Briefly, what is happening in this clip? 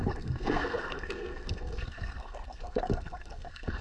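Water rushing and gurgling around an underwater camera as a swimmer moves through the sea.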